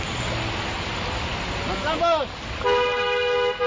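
A steady rushing noise, a short voice calling out about two seconds in, then a car horn held in one long honk from about three seconds in, with a brief dip partway through, still sounding at the end.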